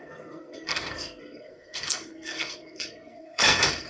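A few short knocks and rustles, the loudest about three and a half seconds in, over a faint steady hum.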